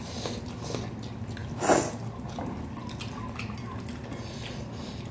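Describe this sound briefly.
Two people eating noodles and pork at a table: quiet chewing, noodle slurping and occasional chopstick clicks over a low steady hum.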